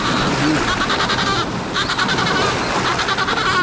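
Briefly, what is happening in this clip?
Adelie penguins calling.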